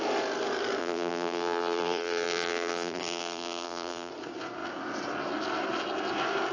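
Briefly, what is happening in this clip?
A field of short-track stock cars racing around a paved oval under full throttle, many engines running together. The engine note swells and drops in pitch and loudness as the pack goes by and laps.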